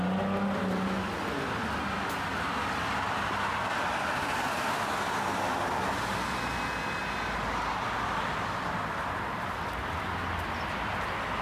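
Road traffic passing. Near the start a vehicle accelerates, its engine note rising, and then fades. Around the middle a passing car's tyre and engine noise swells and dies away.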